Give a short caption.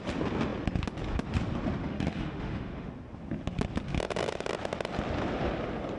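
Aerial fireworks display.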